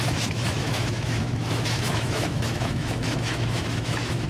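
A sleeping bag being stuffed by hand into a small nylon stuff sack: a continuous crinkly rustle and swish of fabric, with many small crackles as it is pushed down in handfuls.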